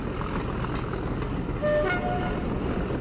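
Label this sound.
train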